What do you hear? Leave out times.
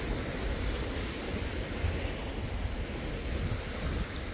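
Small sea waves washing steadily against the shore, with wind buffeting the microphone in uneven low gusts.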